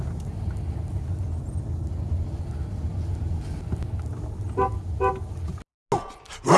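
Steady low rumble of a car's cabin while driving slowly, with two short car-horn toots about four and a half seconds in. Near the end the sound cuts out briefly and a few loud sweeping glides follow.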